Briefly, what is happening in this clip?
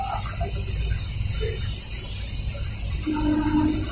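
Siemens iQ100 front-loading washing machine running late in its cycle.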